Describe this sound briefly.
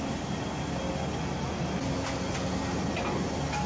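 Steady heavy-machinery din of an aluminium wheel-forging plant.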